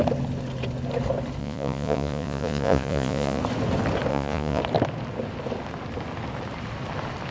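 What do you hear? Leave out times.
2020 Toyota 4Runner TRD Pro's 4.0-litre V6 pulling up a dusty dirt hill under steady throttle.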